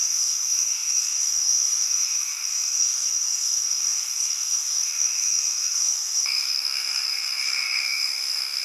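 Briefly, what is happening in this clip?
Night insect chorus: a steady high-pitched trill from crickets or katydids.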